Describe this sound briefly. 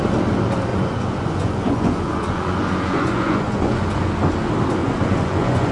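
Tram running, heard from inside the car: a steady rumble of wheels on rails and motor hum.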